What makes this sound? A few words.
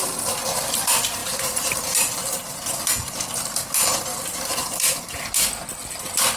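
spinning top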